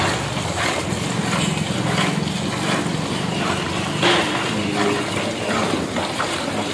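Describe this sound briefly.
Milk squirting into plastic buckets as a cow is milked by hand from both sides, a steady run of short squirts.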